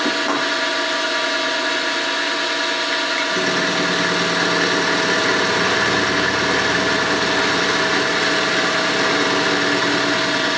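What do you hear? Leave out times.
Milling machine running steadily with a whine.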